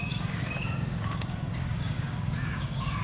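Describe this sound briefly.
Outdoor ambience: scattered short animal calls, some gliding in pitch, over a steady low rumble.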